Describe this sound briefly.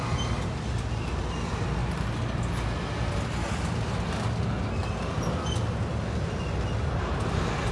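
Double-stack intermodal well cars of a long freight train rolling past at close range.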